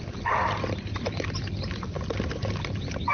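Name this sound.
wet mud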